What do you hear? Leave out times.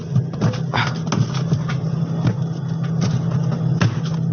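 Plastic evaporator cover being fitted into a Samsung inverter fridge's freezer compartment: a series of sharp knocks and clicks.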